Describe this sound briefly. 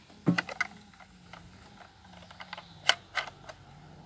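Short plastic clicks and knocks from handling a Stihl MS180 chainsaw's fuel filler cap and the fuel can after refuelling: the cap is being screwed shut.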